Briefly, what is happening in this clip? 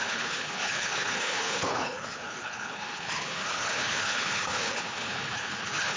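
Robotic Redcat RC car's drive motor whining as it drives, its pitch rising and falling as it speeds up and slows.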